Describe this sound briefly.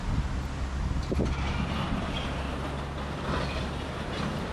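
Wind rumbling on the camera microphone over a steady outdoor wash, with a gusty rise and fall.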